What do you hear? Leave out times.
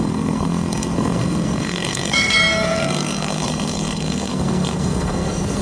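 Motor scooter riding in traffic: its engine runs steadily under wind and road noise.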